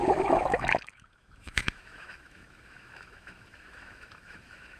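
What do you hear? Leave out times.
Water rushing and gurgling around an underwater camera held beside a small electric trolling motor's spinning propeller.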